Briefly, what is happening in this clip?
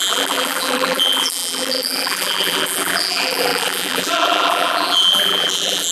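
Table tennis balls striking tables and bats: a steady scatter of short, high pings from the rallies in the hall, over background chatter.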